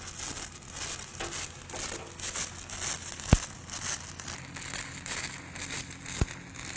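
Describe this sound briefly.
Aluminum stick-welding arc (shielded metal arc with an aluminum electrode) crackling and sputtering, its loudness surging unevenly.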